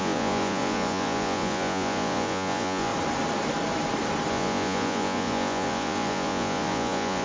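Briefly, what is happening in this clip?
Milling head of a large horizontal machining centre roughing a pocket in a steel block with a 52 mm cutter at about 1250 rpm.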